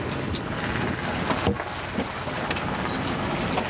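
Steady rush of wind and water aboard a sailing yacht under way, with a few sharp clicks and knocks, the loudest about one and a half seconds in.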